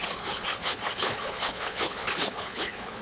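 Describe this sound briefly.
Wood scraping and rubbing on wood in a quick series of short, rasping strokes as wooden beehive parts are worked.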